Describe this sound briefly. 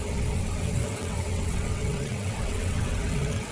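Automatic breathing-filter assembly machine running.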